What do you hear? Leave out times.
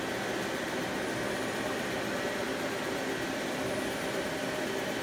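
2006 Okuma ES-L811 CNC lathe running under power, a steady mechanical hum with several held tones.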